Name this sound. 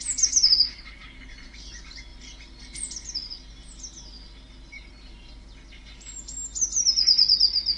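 songbird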